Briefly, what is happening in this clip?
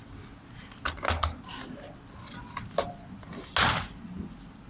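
Plastic shell and head strap of a DPVR VR headset knocking and clicking as it is handled and taken apart: a string of sharp, uneven clicks and taps.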